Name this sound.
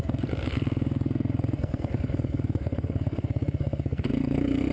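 ATV engine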